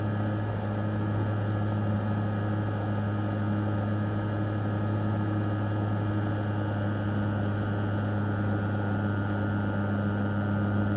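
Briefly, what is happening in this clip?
Electric Dynam Tiger Moth RC biplane in flight, heard from on board. A steady simulated piston-engine drone comes from its onboard sound system, with a higher steady whine over it.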